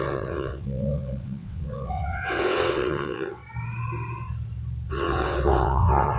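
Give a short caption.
Cat and cornered rat in a standoff.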